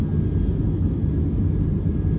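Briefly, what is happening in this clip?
Boeing 757-300 jet engines at low taxi thrust, heard from inside the cabin over the wing: a steady low rumble with a faint steady whine above it.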